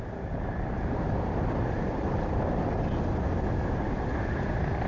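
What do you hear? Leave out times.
Jet engine noise from JASDF F-4EJ Kai Phantom II fighters, each powered by two J79 turbojets, landing and rolling out on the runway.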